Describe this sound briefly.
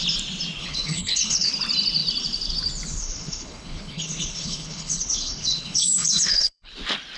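Several songbirds singing, their chirps and trills overlapping.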